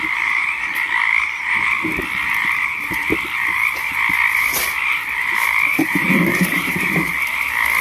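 Dense chorus of many frogs calling at once, a steady unbroken drone, with scattered rustles and snaps of dry reed stems and leaf litter underfoot.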